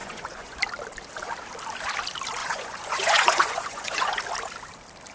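Water splashing and trickling with small crackles, swelling for a second or two about three seconds in.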